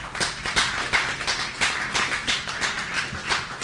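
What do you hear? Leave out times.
A small audience clapping.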